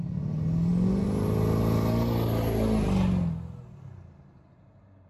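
Pickup truck accelerating past, its engine note swelling as it approaches, loudest for a couple of seconds, then falling away quickly as it drives off.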